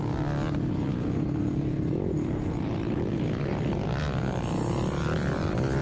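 Underbone motorcycle engine running hard under racing load, the revs rising and falling again and again as the rider works the throttle over the rough track, heard from on board the bike.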